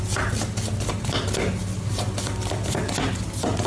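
A deck of angel oracle cards being shuffled by hand, with about six sharp, irregular card snaps and taps, over a low steady hum.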